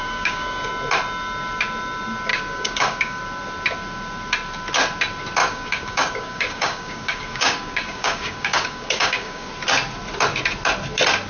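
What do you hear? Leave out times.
Hermle mechanical wall clock ticking.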